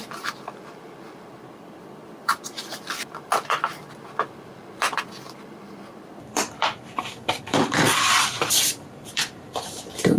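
A wooden-handled bookbinding awl pricking and pressing at the sewing-hole marks on a book cover's spine: a string of sharp clicks and taps. Near the end comes a longer rustle of paper being handled.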